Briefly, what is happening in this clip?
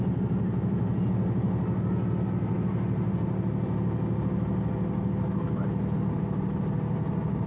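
MAN Lions City A20 EEV city bus's diesel engine idling steadily while the bus stands at a stop, a low, even hum.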